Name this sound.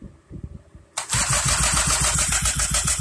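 engine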